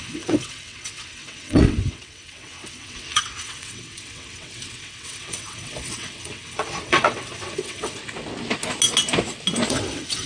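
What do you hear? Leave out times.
Hands tossing an arugula salad in a glass bowl, the leaves rustling softly.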